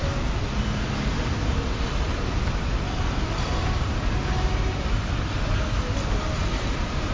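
Steady low rumble of a large indoor mall's background noise, with a faint wash of distant sound above it and no distinct events.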